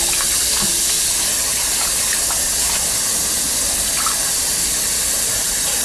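Kitchen faucet running steadily into a bowl of water in a stainless steel sink, with hands swirling raw meat around in the water to wash it.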